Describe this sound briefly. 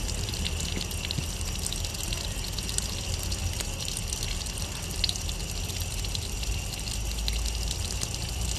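Water trickling and dripping down a wet stone wall.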